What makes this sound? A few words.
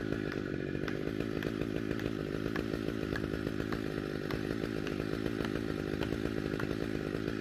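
chainsaw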